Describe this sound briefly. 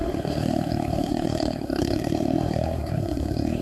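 Dirt bike engine running and revving as it is ridden through mud, the revs rising and falling.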